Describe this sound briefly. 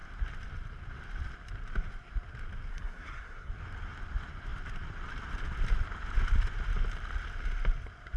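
Wind buffeting the microphone of a bike-mounted action camera as a Yeti SB6c mountain bike rides fast down a dirt trail, with tyre and trail rumble that swells and eases and a few sharp knocks from the bike over bumps and landings.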